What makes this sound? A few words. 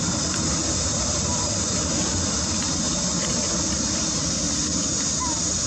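insects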